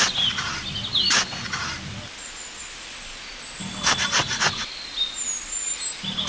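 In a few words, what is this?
trowel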